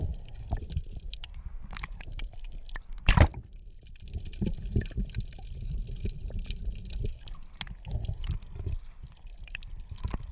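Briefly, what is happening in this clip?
Muffled underwater sound heard through an action camera's waterproof housing.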